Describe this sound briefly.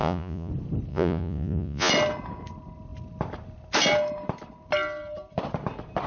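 Rifle rounds (high-velocity .223 ballistic tips) striking an AR500 steel armor plate, each hit ringing out as a metallic clang.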